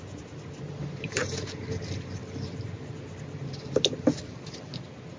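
Wet paintbrush stroking and scrubbing over watercolour-pencil swatches on paper, a faint soft scratching, with a few light clicks and taps, two of them close together about two-thirds of the way through.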